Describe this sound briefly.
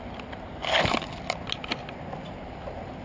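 Rustling and crunching of leaves and twigs as a person pushes through dense undergrowth and steps on dry leaf litter, in several irregular bursts.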